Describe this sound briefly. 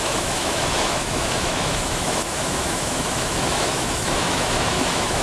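Strong straight-line thunderstorm winds and heavy driving rain: a loud, steady rush of wind and rain with wind buffeting the microphone.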